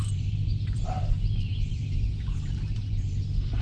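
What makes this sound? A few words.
ambience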